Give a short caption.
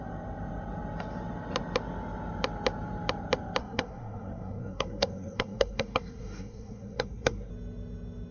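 Plastic buttons on a handheld heater remote clicking as they are pressed, about twenty clicks, mostly in quick pairs. Under them is the steady hum of a running Sunster TB10Pro diesel heater.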